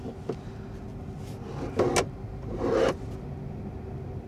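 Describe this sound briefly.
Plastic housing of the S3XY Knob clicking and scraping against the centre-console trim as it is pressed and pushed into place. There are a few sharp clicks.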